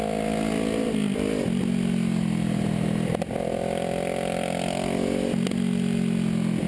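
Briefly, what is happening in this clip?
Sport motorcycle engine heard from the rider's helmet, pulling hard through the gears and backing off for corners, its pitch rising and dropping again and again, over a steady wind rush.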